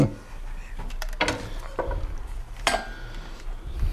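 Wooden spoon scraping and knocking against a frying pan and a glass baking dish as a chicken, mushroom and shrimp topping is spooned out and spread, with a few sharp clinks, the loudest about three seconds in.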